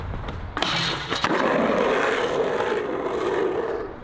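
Skateboard wheels rolling over pavement with a steady rumble, after a couple of sharp knocks about a second in, fading away near the end.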